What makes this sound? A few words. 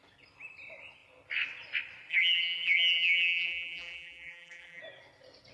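bird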